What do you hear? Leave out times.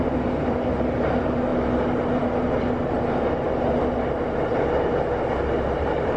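Soviet-built Wagonmash series 81 metro train (81-572.2/81-573.2 cars) running between stations, heard from inside the car: a steady rumble of wheels on rails under a motor whine.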